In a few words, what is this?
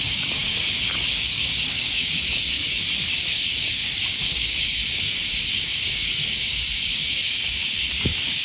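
cicadas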